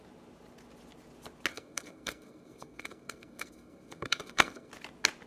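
A deck of tarot cards being shuffled by hand: a string of quick, irregular card clicks and flicks, starting about a second in and bunching up toward the end.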